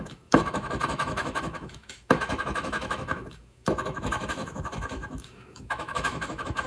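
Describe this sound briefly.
A coin-style scratcher scraping the latex coating off a paper scratch-off lottery ticket, in repeated short bouts of rasping strokes with brief pauses between. Many bouts begin with a sharp tap as the scratcher comes down on the card.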